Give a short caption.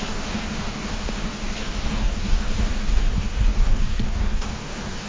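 A steady engine-like hum with a heavy low rumble. A few sharp knocks come as fired clay bricks are set down on the ground.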